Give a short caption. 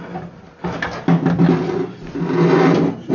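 Irregular bursts of scraping and rubbing, metal parts being worked by hand as the cowl vent handle and its pivot bolt are pulled apart.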